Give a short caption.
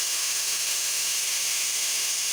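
Hot oil sizzling in a cooking pot with a loud, steady hiss as food fries in it.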